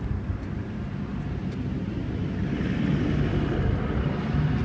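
MV Agusta F4 1000's inline four-cylinder engine idling through a QD "Power Gun" aftermarket exhaust, a steady low rumble that grows slightly louder toward the end.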